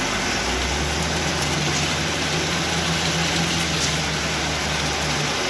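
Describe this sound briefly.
Concrete mixer truck unloading into a concrete pump's hopper: heavy diesel engines running steadily under a dense wash of machine and sliding-concrete noise.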